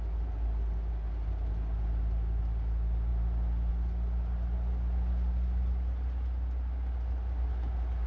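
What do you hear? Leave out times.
Car engine running steadily, a deep even rumble that neither revs up nor dies away.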